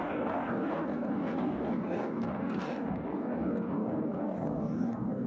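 Loud, steady jet roar of a MiG-29 fighter's twin RD-33 turbofan engines in flight.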